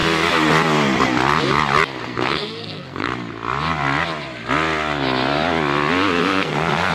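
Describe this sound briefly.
Kawasaki motocross bike's engine revving up and down over and over as the throttle is opened and shut through the track's jumps and bumps.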